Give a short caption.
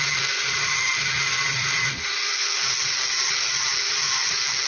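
Dremel rotary tool running at high speed with a small carving burr cutting into walnut wood.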